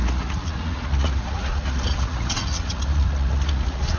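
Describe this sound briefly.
Jeep running low and steady as it crawls over a rocky trail, heard from inside the cabin, with scattered knocks and rattles as the tyres go over loose stones.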